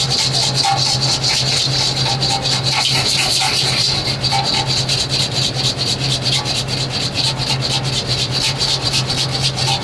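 A wire whisk beating against the inside of a stainless steel mixing bowl in rapid, regular scraping strokes. It is emulsifying a vinaigrette as oil is streamed in.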